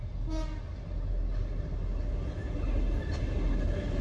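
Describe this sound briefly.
Steel train hauled by two G class diesel locomotives approaching and passing.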